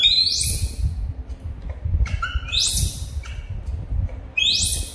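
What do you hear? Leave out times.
Baby macaque giving short, high-pitched squeals again and again, each one dropping in pitch, in clusters of two or three, typical of begging while waiting for food. Soft rustling and handling noise underneath.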